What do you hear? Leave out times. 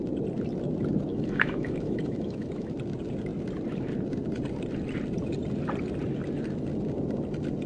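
Underwater ambience.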